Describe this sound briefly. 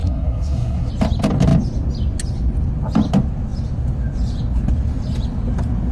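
Steady low rumble.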